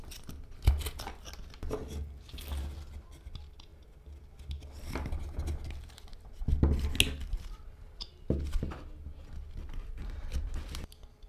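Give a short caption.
Carving knife slicing and shaving a stick of hard black locust wood, one irregular cut after another, each a short crisp scraping tear, with a few louder cuts along the way.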